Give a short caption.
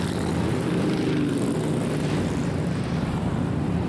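A steady stream of cruiser motorcycles riding past one after another at highway speed. Their engines swell and fade as each one goes by, overlapping into a continuous loud drone.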